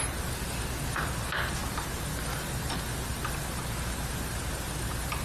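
Light metal clicks and ticks as a pin is worked by hand into the brake-side forward-control linkage: one sharper click just after the start, then scattered faint ticks.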